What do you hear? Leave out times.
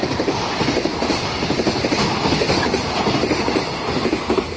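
Container wagons of a freight train rolling past, with the wheels clicking rhythmically over the rail joints.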